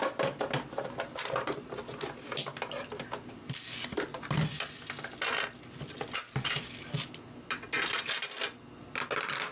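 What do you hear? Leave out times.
Plastic housing of an old electric can opener being handled and fitted back together: irregular clicks, knocks and rattles of hard plastic parts.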